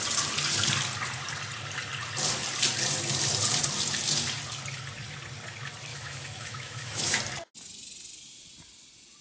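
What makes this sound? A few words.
water tap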